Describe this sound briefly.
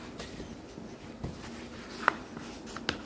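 Pages of an old paper book being handled and turned: faint rustling with a few light clicks and taps.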